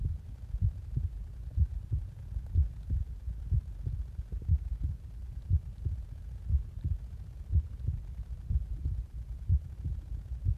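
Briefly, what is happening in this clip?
A person's heartbeat just after waking, heard close up: steady, regular low thumps of the heart.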